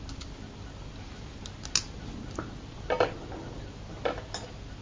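Scattered light clicks and taps of small screws and frame pieces of a model kit being handled and fitted, about six in all, the sharpest about two seconds in.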